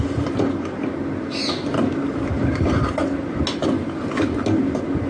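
A metal ladle stirring raw mutton pieces and spices in an aluminium pressure cooker, with irregular clinks and scrapes as it knocks against the sides of the pot.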